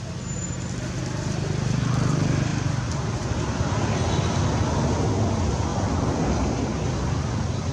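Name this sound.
vehicle engine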